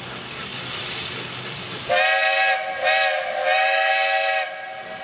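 Steam whistle of a small Vulcan steam locomotive blowing about one and a half seconds in: a loud, steady tone sounded in three blasts over about two and a half seconds, the last the longest, then fading to a faint lingering note.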